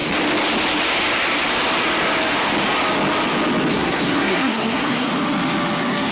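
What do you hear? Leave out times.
Shockwave jet truck's three jet engines running with a steady high whine over a roar, the whine edging up in pitch.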